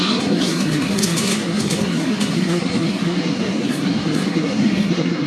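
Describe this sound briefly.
Steady rumble of a Metro-North M7A electric multiple-unit railcar under way, heard from inside the car, with light clicks from the running gear over the rails.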